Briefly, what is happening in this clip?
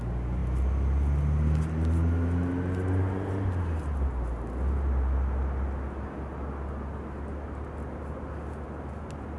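A motor vehicle's engine running.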